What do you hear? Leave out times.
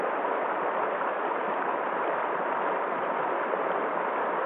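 Shallow, rocky river running in rapids over stones: a steady, even rush of water.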